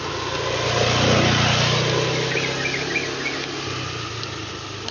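A motorbike passing by on the road, its engine hum swelling to a peak about a second in and then fading away.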